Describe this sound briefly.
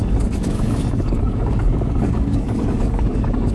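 Sany SY215C excavator's diesel engine running steadily under working load as the arm and bucket dig, heard from inside the cab.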